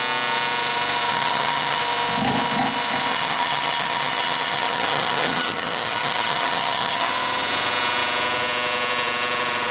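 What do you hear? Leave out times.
Amplified homemade string instrument played with a cordless drill held against its strings: a dense, steady drone of many sustained tones, with a few slow pitch slides and short scrapes.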